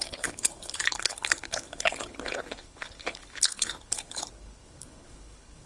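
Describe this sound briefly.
Close-miked chewing of spicy boneless chicken feet, a steady run of crunchy, chewy clicks and wet mouth sounds.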